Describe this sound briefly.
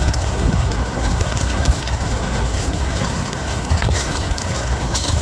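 Steady rush of flowing river water.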